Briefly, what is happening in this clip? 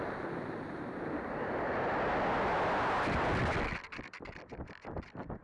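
A model rocket in flight, heard through its own onboard camera's microphone.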